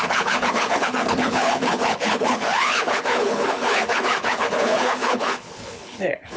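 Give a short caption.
A cloth rag scrubbing quickly back and forth over a painted burlap board, rubbing sprayed tea-dye colour into the weave. It comes in three stretches of rapid scratchy strokes.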